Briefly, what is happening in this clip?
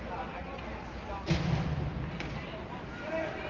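Ice hockey play heard from the stands: sharp clacks of sticks and puck.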